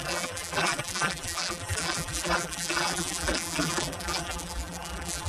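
A chuck key turning the jaws of a mini lathe's self-centring chuck: a run of metal clicks, about two or three a second, stopping about four and a half seconds in.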